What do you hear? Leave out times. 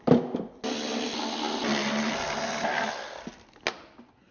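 Milwaukee cordless electric ratchet running, backing 5/16 screws out of a sheet-metal heater box. Clicks and knocks of handling come first.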